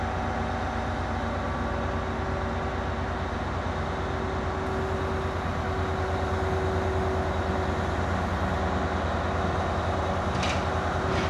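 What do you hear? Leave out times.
Speno RR16-M14 rail grinding train's diesel engines running with a steady drone as the train rolls slowly past, growing gradually louder.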